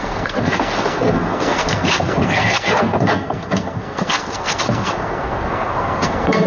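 Metal wing extension being worked loose and lifted off the end of a snow plow blade: irregular clanks, knocks and scrapes of metal on metal.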